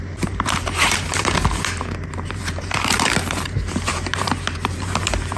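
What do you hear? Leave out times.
Plastic packaging crinkling and rustling in the hands in irregular bursts as a building-block kit's printed bag is torn open. A clear plastic bag of loose plastic bricks is also handled.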